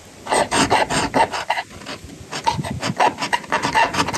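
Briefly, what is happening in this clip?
Graf von Faber-Castell Classic fountain pen's nib scratching across paper as it writes, in several bursts of quick strokes with short pauses between letters and words.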